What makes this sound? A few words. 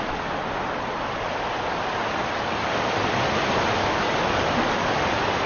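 waves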